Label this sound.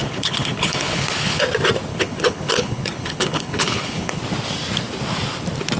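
pouring water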